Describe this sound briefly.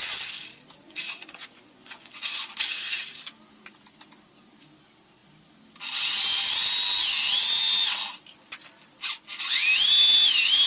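Handheld corded electric drill boring holes into a lathe's metal drive pulley in several stop-start runs. Each run opens with a rising whine as the motor spins up, and the pitch sags and recovers as the bit bites. Short trigger blips and pauses come between runs as the drill is stopped and re-aimed to keep the hole square.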